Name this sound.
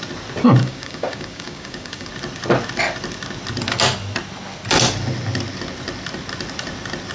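handling clicks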